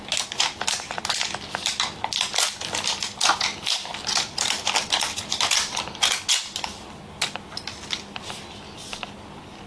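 Plastic toy packaging being handled and opened: a dense run of irregular sharp clicks and crinkles for about seven seconds, then a few scattered fainter clicks.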